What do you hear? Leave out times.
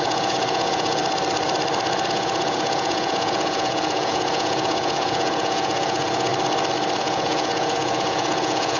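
Cine film projector running, a steady mechanical whirr with a constant hum.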